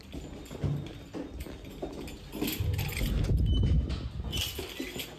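Handheld phone microphone rubbing and knocking against clothing while it is carried at a walk, with footsteps. The loudest knock comes a little past halfway, followed by a short high squeak.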